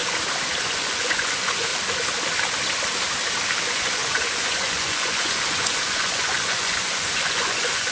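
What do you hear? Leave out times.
Forest stream running steadily over rocks, with a few light clicks of peeled shallots dropped into a metal frying pan.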